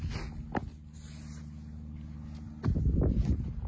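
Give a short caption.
A steady low engine hum with a few sharp clicks scattered through it.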